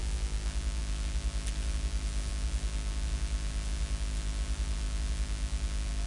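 Steady low electrical hum with faint hiss, the background noise of the recording setup between spoken lines. A few faint ticks sound near the middle.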